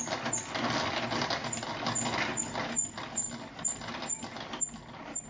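Table saw's blade-height crank being turned, the elevation gearing grinding steadily with a short high squeak about twice a second.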